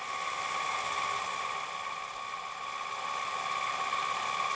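Mini lathe running steadily with a constant motor whine while a pivoting tip shaper cuts the radius on a spinning cue tip.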